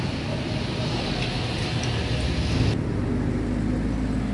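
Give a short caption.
Steady street traffic noise.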